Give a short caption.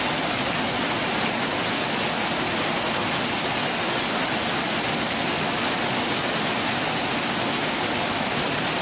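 Heavy tropical downpour: a steady, unbroken hiss of hard rain falling on the road, grass and vehicles.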